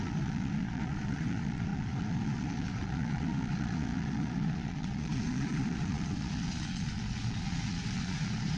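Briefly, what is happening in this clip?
A bamboo train (norry) moving along the rails, its small engine running steadily under a constant rumble and noise from the ride, with no break or change.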